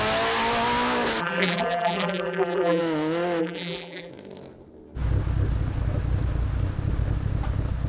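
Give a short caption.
A rally-prepared hatchback's engine idles with rapid popping from the exhaust.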